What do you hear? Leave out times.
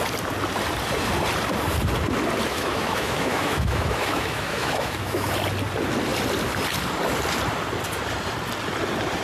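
Small Gulf of Mexico waves washing on the beach.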